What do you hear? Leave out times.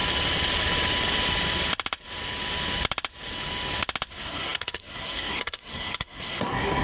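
Helicopter cabin noise.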